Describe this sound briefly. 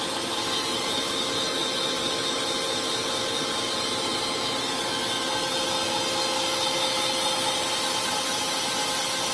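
Moore 450 CP jig grinder running: the high-speed grinding spindle gives a steady whine of several fixed tones over a hiss as its wheel grinds a bore at a very slow feed.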